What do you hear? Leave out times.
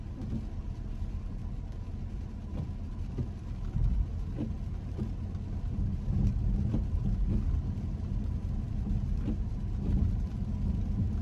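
A car driving on a wet road, heard from inside the car: steady low road rumble and tyre noise with faint ticks of rain.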